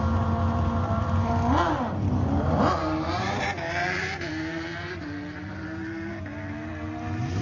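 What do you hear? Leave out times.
A supercharged manual car and a motorcycle at a drag strip start line, engines held at steady revs.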